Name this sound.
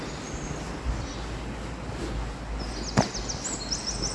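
songbird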